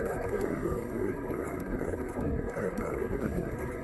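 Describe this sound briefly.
Steady wind and road noise on a bike-mounted action camera's microphone while riding in a group.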